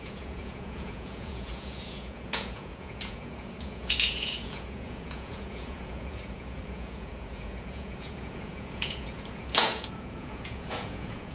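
Hand tools clinking against small steel pump parts as locking pliers and a steel rod work a bearing and shaft: a few sharp metallic clinks, the loudest about ten seconds in, over a steady low hum.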